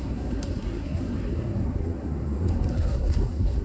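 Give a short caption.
A car driving, heard from inside the cabin.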